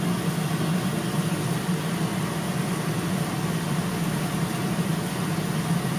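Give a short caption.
Chicken frying in an open pan: a steady sizzle over a constant low hum.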